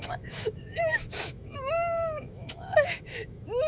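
A person sobbing: quick gasping breaths broken by short whimpering wails, with one longer wavering cry about two seconds in.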